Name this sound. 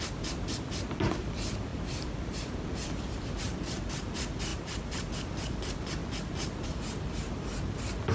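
nail file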